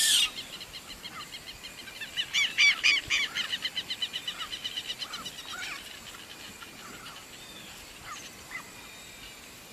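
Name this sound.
birds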